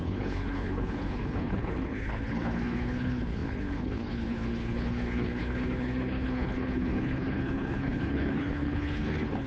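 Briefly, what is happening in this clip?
Bajaj Pulsar NS200's single-cylinder engine pulling hard uphill, revving up and dropping back again and again as the throttle is opened and closed and the gears change.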